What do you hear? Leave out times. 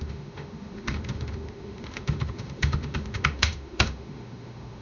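Typing on the chiclet-style keyboard of an EPSON Direct Endeavor NY40S laptop: fast, irregular runs of key clicks broken by short pauses.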